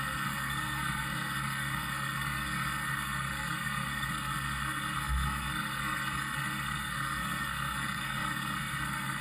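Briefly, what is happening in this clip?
Fadal VMC5020A CNC machining center running with no cut being taken, a steady mechanical hum with several held whining tones.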